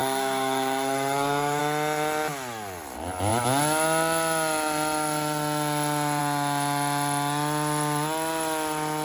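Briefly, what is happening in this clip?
Lightly ported Homelite Super XL Auto two-stroke chainsaw with a bow bar, cutting a log at full throttle.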